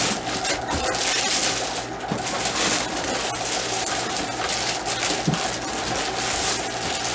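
Clear plastic shipping bag rustling and crinkling as it is pulled off a printer and bunched up by hand.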